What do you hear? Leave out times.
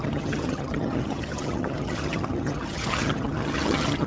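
Water washing steadily along the hull of a Perception Pescador Pilot 12 pedal-drive kayak under way, with wind buffeting the microphone.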